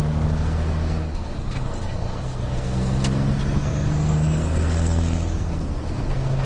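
Peterbilt 379 semi truck's diesel engine running under way, heard from inside the cab, its low drone shifting in pitch several times, over steady road noise. A faint high whine rises and falls around the middle.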